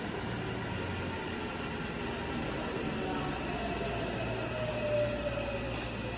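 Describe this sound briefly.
Subway train at the platform behind the screen doors.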